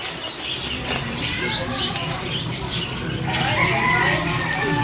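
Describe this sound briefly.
Small birds chirping.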